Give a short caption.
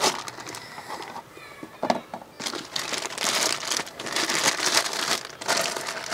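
Cardboard box and plastic wrapping of a new spin-on oil filter being handled and opened.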